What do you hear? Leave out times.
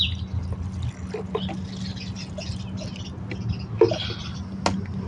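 Screwdriver tip tapping and chipping at a block of ice frozen around a toy truck.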